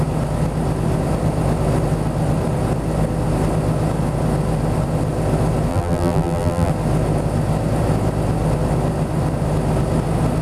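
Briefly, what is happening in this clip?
Hino Blue Ribbon city bus's diesel engine idling steadily, heard from inside the passenger cabin while the bus stands still.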